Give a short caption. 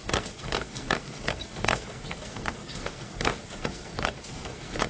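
Running footfalls on a treadmill.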